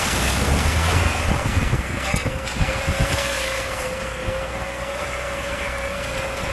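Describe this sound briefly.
Lada Niva VAZ-21213's four-cylinder petrol engine pulling the car slowly along a snowy forest track, heard from a camera mounted on the outside of the body.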